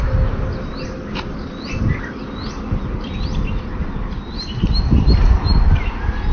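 Wind buffeting the microphone in gusts, loudest at the start and again about four and a half seconds in, while a bird calls over it in short rising chirps repeated many times.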